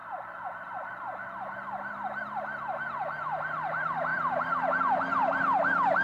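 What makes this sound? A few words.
siren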